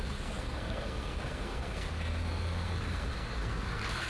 太麻里鄉溪蒲橋, Taitung County - Village Restaurant Area
Village Restaurant Area, traffic sound
Binaural recordings, Sony PCM D100+ Soundman OKM II